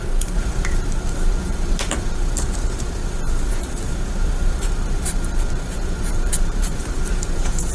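Marker writing on paper: faint scattered ticks and light strokes, then a longer scratchy stroke near the end.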